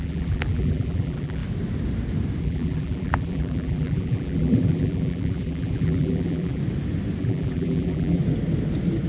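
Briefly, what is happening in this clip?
Thunderstorm: rain falling steadily under a low, rolling rumble of thunder, with a few sharp ticks here and there.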